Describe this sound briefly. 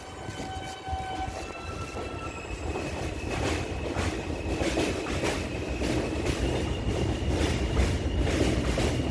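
R160A New York City subway train moving past the platform.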